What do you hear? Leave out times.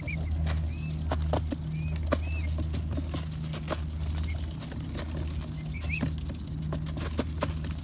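Mute swan cygnets feeding from a plastic tub of grain: irregular sharp clicks and rattles of their bills pecking at the grain and knocking the plastic, with short high peeping calls now and then. A steady low drone runs underneath.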